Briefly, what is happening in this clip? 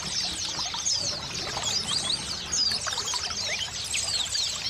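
Many white-eyes (pleci) chirping and twittering together, a dense run of rapid high calls that overlap throughout, over a steady trickle of running water.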